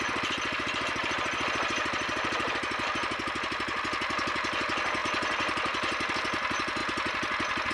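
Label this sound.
small engine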